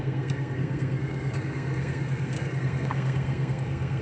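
Heavy diesel truck engine idling: a steady, even low hum.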